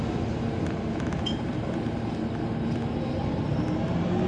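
Cabin noise inside a MAZ 203.065 low-floor city bus: a steady engine and rolling rumble with a few faint clicks and rattles.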